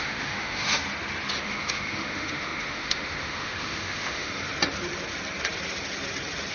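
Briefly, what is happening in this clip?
Scattered light metallic clicks and taps as a Shimano rear derailleur and a tool in its mounting bolt are handled against the bicycle frame, over a steady background hiss.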